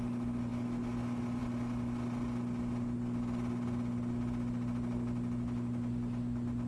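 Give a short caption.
Steady electrical mains hum with a low buzz and a layer of hiss, unchanging throughout, of the kind picked up on a surveillance camera's audio line.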